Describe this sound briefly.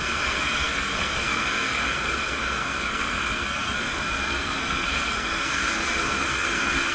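Small vintage two-stroke motorcycle engines running steadily at cruising speed, heard from a moving bike in the group, with a constant low wind rumble on the microphone.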